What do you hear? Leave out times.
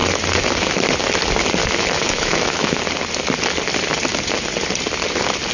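Steady rain falling, an even hiss of many small drop ticks.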